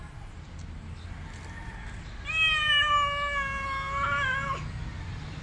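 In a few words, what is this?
cat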